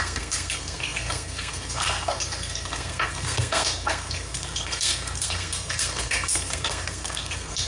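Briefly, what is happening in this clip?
A metal fork tapping and scraping as sauce is scooped from a small plastic cup and spread on toasted bread: many short, irregular clicks and scrapes.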